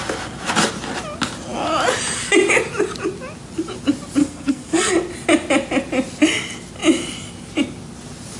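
A woman laughing in a long run of short, repeated giggles from about one and a half seconds in until about seven and a half seconds in, with light rustling of paper and cardboard as a gift box is opened.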